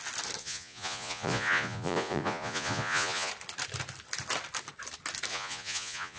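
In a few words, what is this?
packaging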